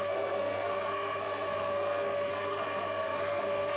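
Electric stand mixer running at a constant speed: a steady motor whine over a hum.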